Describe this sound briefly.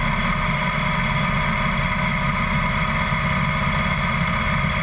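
Harley-Davidson Heritage Softail's V-twin engine running at a steady cruise, mixed with wind and road noise from riding. The sound stays even throughout, with no gear changes or revving.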